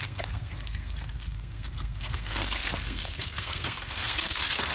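Dry leaf litter rustling and crunching as a deer carcass is pulled over on the ground, with scattered small clicks and bumps of a hand-held phone; the rustling grows louder near the end.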